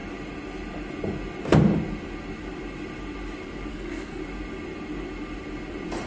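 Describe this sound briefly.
Steady hum of a kitchen appliance running.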